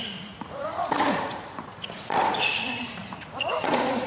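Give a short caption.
Tennis rally on a hard court.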